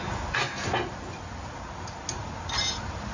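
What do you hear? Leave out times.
Metal brake pad hardware clips scraped and clinked against the rear caliper bracket of a Ram ProMaster 2500 as they are changed: a few scrapes.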